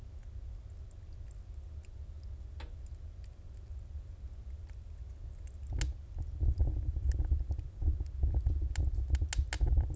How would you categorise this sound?
Sound effects > Natural elements and explosions